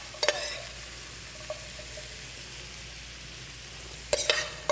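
Green beans and walnuts sizzling in a hot stainless steel sauté pan as metal serving utensils scrape and clink against the pan, once at the start and again in a short flurry about four seconds in.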